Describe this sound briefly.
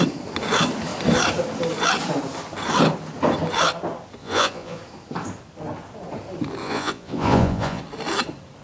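A small hand file scraping in short strokes along the metal edges and mouth of a Stanley 60 1/2 block plane, easing off hard corners. The strokes come in quick runs broken by short pauses.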